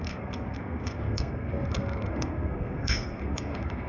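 Plastic LEGO bricks being handled and pressed together: faint light ticks and taps, then two sharper clicks in the last second as a piece snaps on.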